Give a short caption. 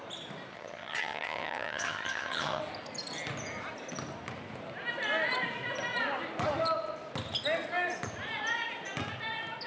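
Basketball bouncing on a hardwood gym floor, a run of sharp thumps.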